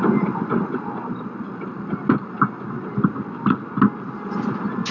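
Car driving on a snow-covered road, heard from inside the cabin: a steady rumble of tyres and engine, with five sharp knocks in the middle, the loudest about two and three and a half seconds in.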